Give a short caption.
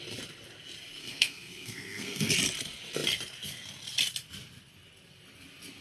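Irregular bursts of clattering and clinking, about a dozen spread out with a few sharp clicks among them: small die-cast toy cars and plastic track pieces knocking together.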